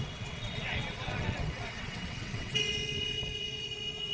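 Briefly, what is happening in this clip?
A crowd of motorcycles running together in a close pack.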